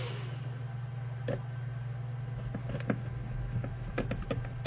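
Scattered light clicks and taps of a screwdriver working a cooler mounting nut down onto its threaded screw, coming more often near the end, over a steady low hum.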